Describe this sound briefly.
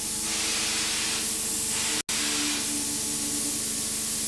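Paint spray gun on the arm of a Spine spray-painting robot hissing, growing stronger and weaker in turn as it sprays.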